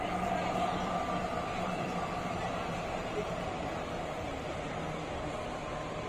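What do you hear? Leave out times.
Athens Metro Line 1 electric train running through a tunnel, heard from inside the carriage: a steady rumble of wheels on the rails with two held droning tones.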